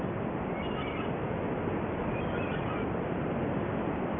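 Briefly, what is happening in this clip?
Sea surf on a beach, a steady wash of noise.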